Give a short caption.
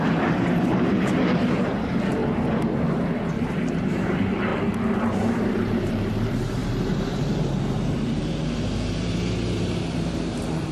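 Kawasaki T-4 jet trainers' turbofan engines rumbling loudly as the jets fly their display.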